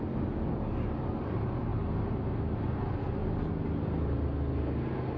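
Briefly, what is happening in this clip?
A vehicle engine running steadily close by.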